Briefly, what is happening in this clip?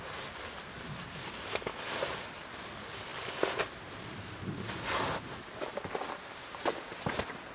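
Sleeping bag shell rustling and crinkling as it is handled and stuffed into its stuff sack.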